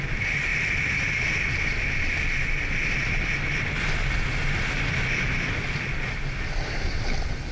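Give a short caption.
Sled sliding down a packed snow run: a continuous rushing hiss of the base over the snow, with low rumbling wind on the microphone.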